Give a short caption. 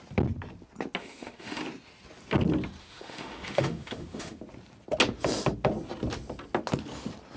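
Irregular knocks, thumps and rustling as an electrical outlet is worked through a square cutout in a plywood wall panel by gloved hands.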